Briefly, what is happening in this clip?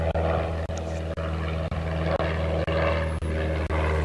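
A steady engine drone whose pitch drifts slowly up and down.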